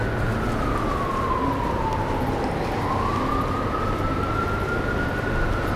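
A distant emergency-vehicle siren in a slow wail: it falls in pitch, rises again about halfway through, then starts falling once more near the end, over a low steady rumble.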